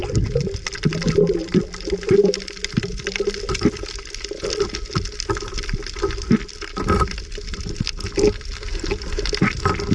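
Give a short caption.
Underwater sound picked up by a camera in its housing: a steady wash of water noise with many scattered sharp clicks and crackles.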